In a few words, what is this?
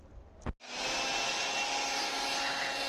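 air blower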